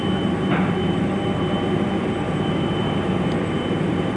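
Steady low machinery drone with a thin, steady high whine over it.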